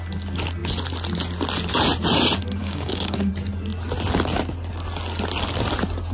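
Brown kraft-paper Amazon mailer bag being torn open and handled, crinkling and rustling unevenly, with the loudest tearing rustle a little over one and a half seconds in.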